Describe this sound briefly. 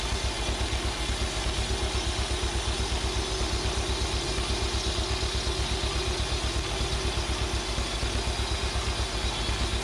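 Farm tractor engine running steadily with an even firing beat, driving a clapboard mill, with a steady mechanical noise from the mill's machinery over it.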